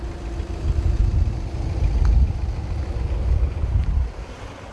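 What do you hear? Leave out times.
Wind buffeting the microphone: a gusty low rumble, with a faint steady drone underneath.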